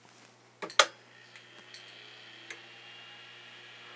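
Click of a Lotmaxx SC-10 Shark 3D printer's power switch being flipped on about a second in, then a faint steady whine as the printer and its laser module's cooling fan power up, with a couple of faint ticks.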